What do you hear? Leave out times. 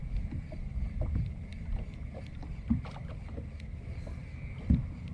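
Spinning reel cranked steadily on a lure retrieve, with wind rumbling on the microphone. Two sharp knocks cut through.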